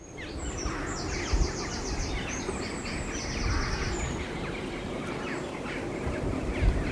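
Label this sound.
diesel locomotive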